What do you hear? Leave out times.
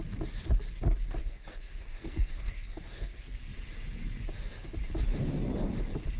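Mountain bike riding fast down a dirt trail: wind rushing over the microphone, tyres rumbling on the dirt and the bike rattling and clicking over stones and roots.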